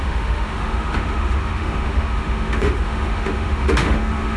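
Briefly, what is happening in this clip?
Hankyu 3300 series electric train running at a steady speed, heard from inside the car: a constant rumble of wheels on rail with a steady hum.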